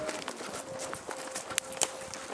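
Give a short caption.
Two people running through woodland: quick, uneven footfalls on leaf litter, with twigs cracking underfoot.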